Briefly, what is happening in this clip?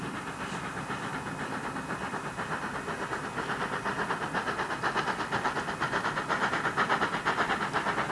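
Steam locomotive hauling a passenger train, its exhaust chuffing steadily and growing louder as it approaches.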